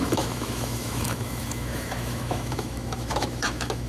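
Fabric being handled and positioned at a sewing machine: faint rustles and a few soft ticks over a low steady hum, with the tail of a louder rustle at the very start.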